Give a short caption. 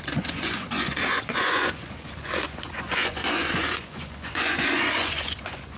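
Fresh banana leaves rustling and scraping as they are spread out and wiped by hand with a cloth, in uneven swishes.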